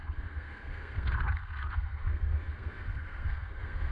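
Strong wind buffeting the microphone over the hiss and slap of a kiteboard skimming across choppy lake water, with a louder rush of spray about one and a half seconds in.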